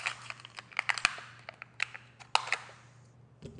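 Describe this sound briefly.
Hands handling crinkly plastic packaging and small rifle accessory parts.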